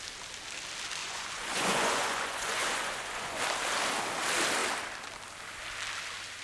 Sea Water on pebbles
Close-up recording of the peculiar sound made by water washing the pebbles on the beach of Etrétat (Northern France).
sea, beach, pebbles, water, seashore, field-recording